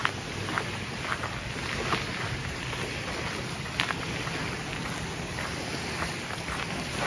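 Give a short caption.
Wind blowing across the phone microphone, with irregular footsteps crunching on a sandy gravel trail and a low steady hum underneath.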